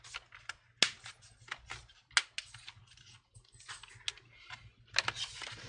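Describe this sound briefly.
Plastic clicks, taps and knocks of a gaming laptop's case being handled and turned over on a desk.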